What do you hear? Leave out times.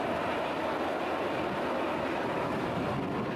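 Military helicopters flying over in formation, with the steady, loud noise of their rotors and turbine engines.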